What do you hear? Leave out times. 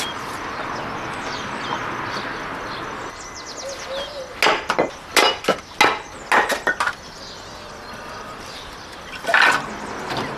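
Dry brushwood and kindling sticks being handled.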